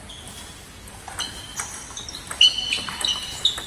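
Table tennis rally: a celluloid-type ball clicking back and forth off bats and table, several hits at an uneven pace, quickening in the second half. Short high squeaks sound between the hits.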